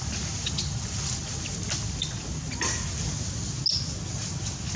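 A few short, high squeaks and clicks from a small animal, the loudest a sharp squeak about four seconds in, over a steady low rumble and hiss.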